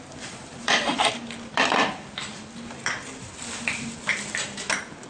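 Metal cookware clinking and knocking: two sharp clinks about a half and one and a half seconds in, then fainter taps.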